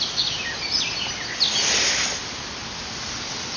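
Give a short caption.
Outdoor ambience.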